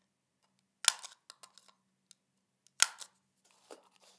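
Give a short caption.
Handheld hole punch snapping through paper cups.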